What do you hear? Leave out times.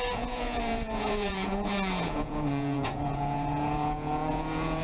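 Race car engine heard from inside the stripped cockpit under hard acceleration, its revs climbing slowly and evenly through long pulls.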